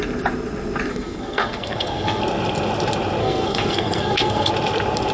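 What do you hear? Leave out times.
Underwater ambient sound picked up by a submerged camera: a steady low rush with scattered sharp clicks and ticks, a few of them louder.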